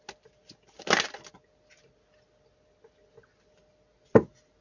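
A deck of tarot cards being shuffled by hand: soft card clicks and a short rustle of the deck about a second in, then quiet, then a single sharp tap near the end.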